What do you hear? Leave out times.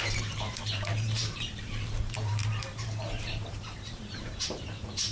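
Parrots feeding: irregular small clicks and crunches of beaks picking at and biting chopped fruit and vegetables in a dish, over a steady low hum.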